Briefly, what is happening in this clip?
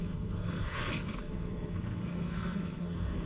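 Insect chorus, a steady high-pitched drone.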